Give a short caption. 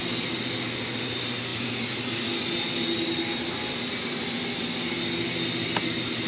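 World Tech Toys HeliCommand 3.5-channel micro RC helicopter's electric motors and rotors whirring steadily in flight.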